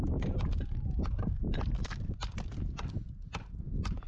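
Quick, irregular sharp knocks of hard objects striking, about four a second.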